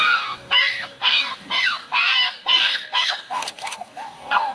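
A 5-week-old puppy yipping in a rapid string of short, high-pitched calls, about two a second, while it bites and tugs at a bite pillow.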